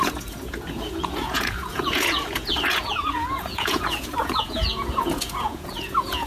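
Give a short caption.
Chickens clucking over and over, with a bull slurping and munching wet chopped greens from a plastic basin.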